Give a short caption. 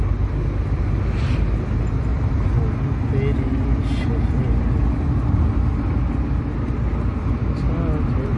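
Steady engine and road rumble heard from inside the cabin of a vehicle driving along a mountain road. Short knocks come through now and then, several times.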